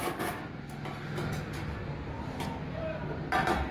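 Steel brick trowel scraping wet cement mortar over fired bricks, with a few sharp knocks near the end.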